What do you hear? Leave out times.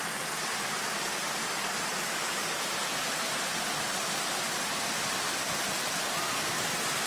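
Heavy rain pouring down steadily onto a paved street and parked cars, a dense, even hiss.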